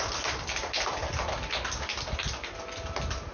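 A quick, irregular run of sharp taps and clicks with low thuds underneath.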